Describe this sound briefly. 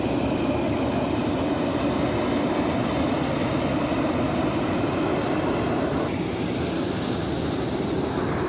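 Steamboat Geyser venting steam in its steam phase: a loud, steady rushing noise of steam pouring from the vent, unbroken throughout.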